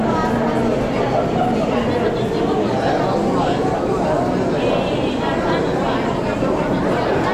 Cl., Medellín, Antioquia, Colombia - Parqueadero Los Molinos
Puesto de vacunación en el parqueadero.
Sonido tónico: Enfermera dando comunicado, personas hablando.
Señal sonora: Pasos, risas.
Se grabó con el micrófono de un celular.
Tatiana Flórez Ríos- Tatiana Martinez Ospino - Vanessa Zapata Zapata